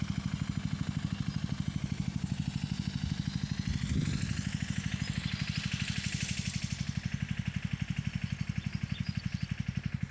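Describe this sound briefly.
A 10.5 HP Sanedo mini tractor's engine running steadily as it works along the crop rows, an even rapid pulse that slowly fades.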